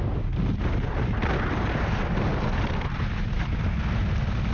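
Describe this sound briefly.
Heavy wind buffeting the microphone at downhill racing speed, a steady rumble, with the hiss and chatter of ski edges scraping on hard-packed snow.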